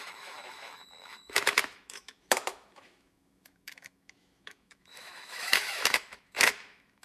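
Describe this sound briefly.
DeWalt 20V cordless power tool running down the cover bolts of a Muncie TG-series PTO in several short rattling bursts.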